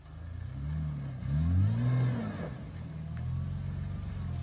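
Toyota LandCruiser 4WD engine revving in surges as it crawls up a rutted, washed-out track, rising and falling in pitch with the loudest rev about two seconds in.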